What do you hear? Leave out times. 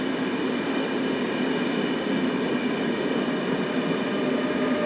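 An ÖBB railjet electric train moves slowly through the station, its wheels squealing in steady tones over a running noise.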